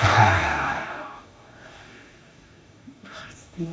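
A long breathy sigh let out as an 'oh' on the exhale, lasting about a second and a half, followed by a faint breath near the end.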